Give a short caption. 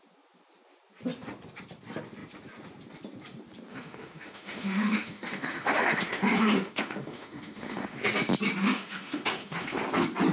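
Two small dogs playing: repeated short bursts of play growling and other dog noises with scuffling and clicks.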